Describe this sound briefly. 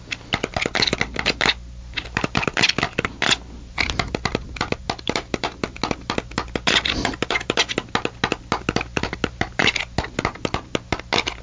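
Fingers tapping rapidly on a small disposable-vape box close to the microphone.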